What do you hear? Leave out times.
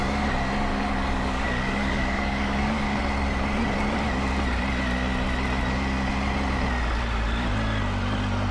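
Triumph Tiger 800's inline three-cylinder engine running at low speed on a dirt track.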